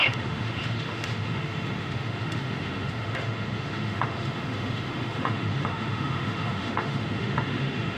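Wood fire crackling in a mud chulha under an iron griddle: a steady low rush with scattered sharp pops, about one every second. It opens with a brief loud high-pitched sound lasting under half a second.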